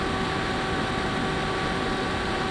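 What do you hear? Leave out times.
Electric motor and propeller of an FPV Raptor RC plane whining at one steady pitch at cruise throttle, heard from its onboard camera along with constant airflow rush.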